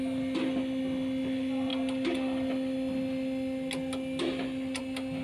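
Steady electric machine hum that cuts off abruptly near the end, with scattered sharp metallic clicks and taps from work on the wheel hub.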